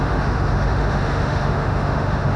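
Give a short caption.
Tow truck engine idling steadily, with a few faint metallic clicks.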